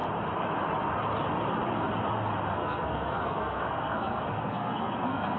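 Steady vehicle and traffic noise: an even, dull rush with a faint low hum, picked up on a body-worn camera's microphone.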